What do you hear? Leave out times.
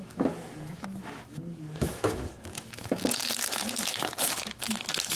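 Foil trading-card pack wrapper crinkling and tearing as hands rip it open.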